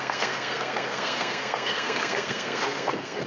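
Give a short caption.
Passenger cars of a train rolling past close by: steady wheel and rail noise, with sharp clicks as the wheels pass over rail joints and a thin squeal from the wheels.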